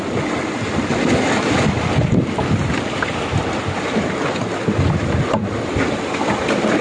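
Steady wind and sea noise around an open fishing boat, with wind buffeting the microphone. A few light knocks are heard, one plain one about five and a half seconds in.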